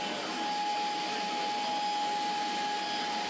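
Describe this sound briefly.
Ruwac WS2320 portable industrial vacuum running steadily together with a Kongsberg XP CNC table's router spindle cutting sheet material. The two blend into a loud, steady whine with a high tone.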